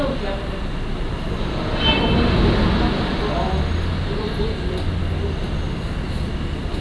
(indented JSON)
{
  "title": "Beigan Township, Taiwan - Small village",
  "date": "2014-10-13 19:51:00",
  "description": "Sound of the waves, Elderly, Small village",
  "latitude": "26.22",
  "longitude": "120.00",
  "altitude": "15",
  "timezone": "Asia/Taipei"
}